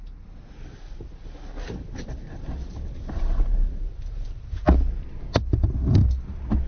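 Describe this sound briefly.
Crawling and handling noise from a caver in a tight granite boulder passage: low rumbling from the pole-mounted camera being handled, with scraping and rustling of clothing on rock.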